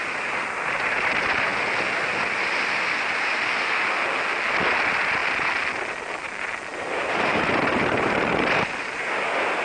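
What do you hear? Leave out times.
Airflow rushing over a paraglider pilot's harness-mounted camera microphone in flight: a loud, steady rush of wind noise that swells and eases.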